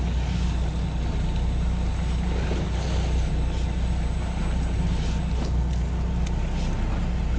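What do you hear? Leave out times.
Fishing boat's engine running steadily, a low, even drone.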